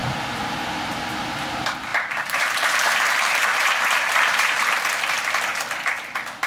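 Audience applauding, starting about one and a half seconds in and stopping suddenly near the end.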